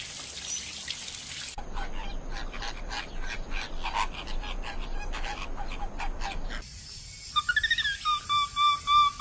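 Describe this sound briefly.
A changing run of wildlife sounds. Birds call in runs of repeated whistled notes, and there are scattered sharp taps.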